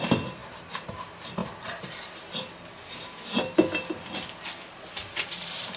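Gloved hand scraping and wiping soft cookie dough out of a stainless steel mixing bowl: scattered short rubbing and scraping sounds with a few light knocks of the bowl, busiest a little past halfway.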